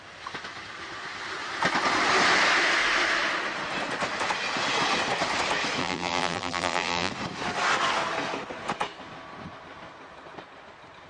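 EF58 electric locomotive hauling a rake of 12-series passenger coaches passing close by: it builds up to its loudest as the locomotive goes past about one and a half to two and a half seconds in, then the coaches' wheels clack over the rail joints, and the sound fades away over the last few seconds.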